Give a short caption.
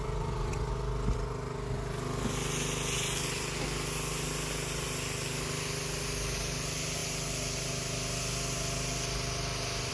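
Track-watering rig's water pump and engine running steadily with an even, noisy hum, while the hiss of spraying water comes and goes.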